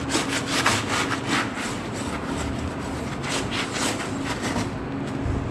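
A sponge rubbing and scrubbing across grimy window glass in a few irregular strokes, working off grease left to soak in a homemade degreaser.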